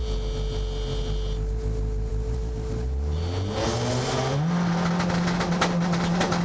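Skoda Octavia WRC's turbocharged four-cylinder engine, heard from inside the cabin, idling on the start line, then revved up about three and a half seconds in and held at high revs. Sharp cracks sound over it near the end.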